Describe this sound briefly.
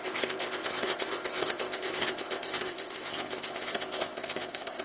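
Domestic sewing machine running fast through a tight satin zigzag stitch, with rapid, even needle strokes.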